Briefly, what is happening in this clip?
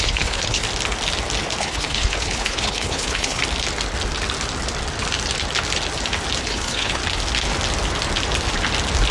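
Steady heavy rain, dense drops splashing onto a wet surface.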